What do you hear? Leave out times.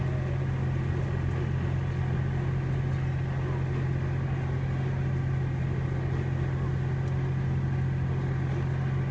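Steady rumble of a moving train heard from aboard a passenger car, with a constant low drone underneath that does not change.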